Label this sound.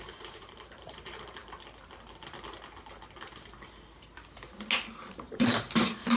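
person drinking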